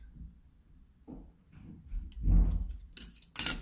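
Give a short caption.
Bench handling noises from working silver wire and a soldering iron around a rotary switch: several short scraping and clinking bursts, a few of them loud, with quieter handling between.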